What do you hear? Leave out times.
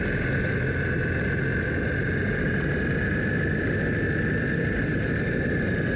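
Motorcycle engine running on the move, its pitch drifting slowly up and down, under a steady rush of wind and road noise on the onboard microphone.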